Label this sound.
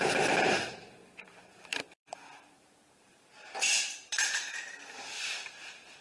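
power drill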